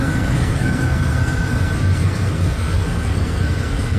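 Steady low rumble and hiss of a steam boiler in steam, with a thin, steady high whistle over it.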